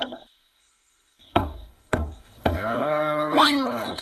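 Sharp hammer knocks on a wooden stake: a cluster at the start, then two single blows about a second and a half and two seconds in. These are followed by a cow mooing for a little over a second, with a short rising whistle over the end of the moo.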